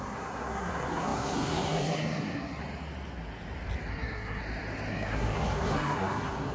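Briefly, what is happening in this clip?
Road traffic.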